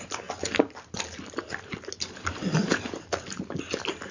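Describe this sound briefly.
Pit bull chewing raw beef close to the microphone: irregular chomps and mouth smacks.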